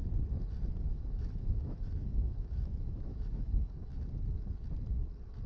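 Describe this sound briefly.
Wind buffeting the microphone of a camera mounted on a moving road bike: a steady low rumble.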